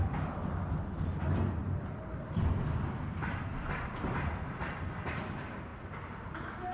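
Hockey game play: repeated sharp clacks of sticks and puck over a steady rink rumble, with a short held call near the end.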